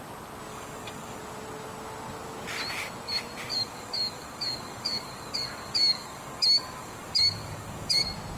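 A bird giving a rapid series of about a dozen short, sharp high calls, roughly two a second, growing louder before stopping; an alarm or mobbing call at a dog chasing it. A single soft knock comes near the end.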